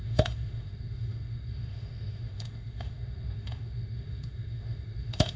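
Sharp clicks from a capped, empty plastic syringe being squeezed, its plunger pressed against the trapped air: two loud clicks about five seconds apart, one about half a second in and one near the end, with a few fainter clicks between. A steady low rumble runs underneath.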